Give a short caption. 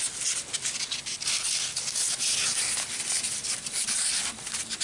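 Paper napkin wrapped around a Styrofoam seat rustling and scraping against crocheted yarn as it is pushed into place by hand.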